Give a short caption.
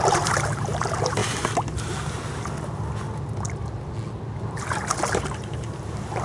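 Water splashing and sloshing in irregular bursts, with scattered sharp clicks between them.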